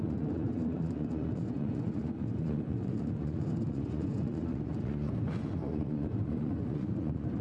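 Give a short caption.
San Francisco cable car on the Powell-Hyde line running along its track.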